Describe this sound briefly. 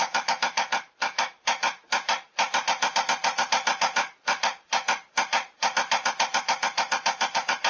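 Wooden drumsticks tapping a drum practice pad in an even triplet pulse. Stretches of unbroken triplets alternate with stretches where strokes drop out in changing patterns, the rhythm variations of a triplet timing exercise.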